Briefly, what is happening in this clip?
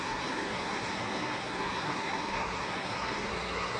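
Mercedes C220d's 2.1-litre four-cylinder turbodiesel pulling hard in fourth gear on a rolling-road dyno, with the driven tyres spinning on the rollers: a loud, steady run.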